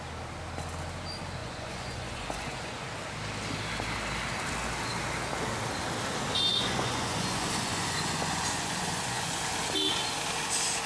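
Road traffic running steadily, with two short horn toots, one about six and a half seconds in and one near the end.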